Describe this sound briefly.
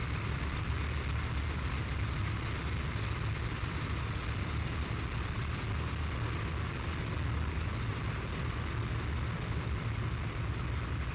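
Bomber aircraft engines running steadily at a deep, constant pitch, heard from outside the aircraft.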